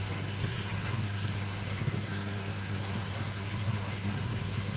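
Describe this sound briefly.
Steady low motor hum with a constant airy rushing noise over it, unchanging throughout.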